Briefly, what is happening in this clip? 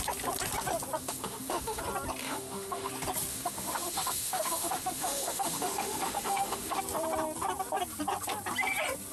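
A flock of Freedom Ranger meat chickens clucking and chattering, many birds at once, with frequent overlapping calls and a few sharper, louder ones.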